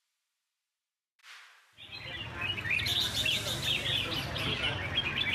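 Caged red-whiskered bulbuls chirping and singing, many birds at once in a dense, rapid chatter that begins about two seconds in.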